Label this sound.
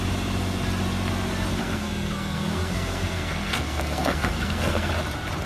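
SUV engine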